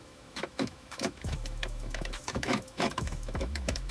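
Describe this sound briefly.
Metal flathead screwdriver prying at the plastic centre-console trim of a BMW F30, working loose a retaining tab: a run of irregular sharp clicks and scrapes of metal on hard plastic.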